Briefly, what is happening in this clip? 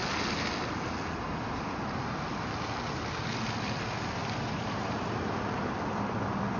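Steady road traffic on a busy highway, a continuous rush of passing vehicles.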